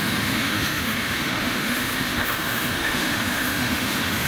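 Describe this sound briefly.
An Intercity passenger train of coaches and a red electric locomotive running past on the track.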